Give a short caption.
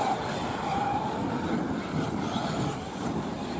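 Radio-controlled off-road short-course truck racing on dirt.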